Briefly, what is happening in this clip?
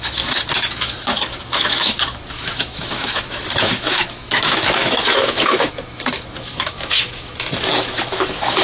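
Cardboard and plastic packaging being handled and pulled apart.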